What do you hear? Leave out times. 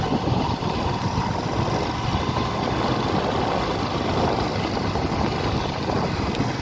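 Steady engine and road noise from a vehicle travelling along a road, a dense rushing sound heaviest in the low end.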